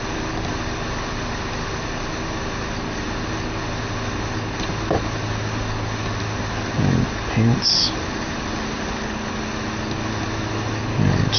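Steady low electrical hum with faint hiss, broken by a single sharp click about halfway through and a couple of short soft low sounds a little later.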